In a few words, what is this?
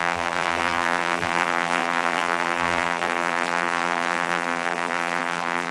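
applause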